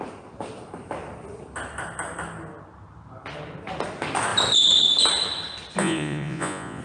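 Table tennis rally: the celluloid-type ball clicking off the bats and the table in quick succession, growing loudest about four and a half seconds in. A player shouts twice as the point ends.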